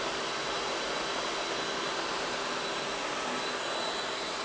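Electric food processor running at a steady speed, puréeing black bean hummus: a loud, even motor whir with a constant high whine over it.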